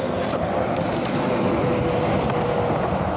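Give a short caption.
A motor vehicle going by: a steady wash of road noise with a faint hum.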